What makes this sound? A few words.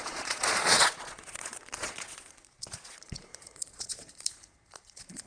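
plastic bag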